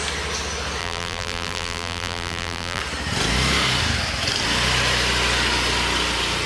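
Motor vehicle engine running steadily, its note shifting about three seconds in and then holding steady again.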